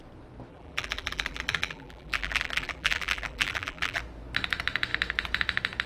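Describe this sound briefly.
Typing on a TKD Cycle 7 custom mechanical keyboard with BSUN Raw linear switches, DCX keycaps and an aluminium plate, built with gasket strips and case foam: rapid keystroke clacks with a couple of short pauses.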